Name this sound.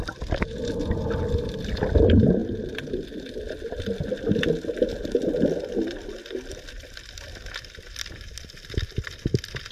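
water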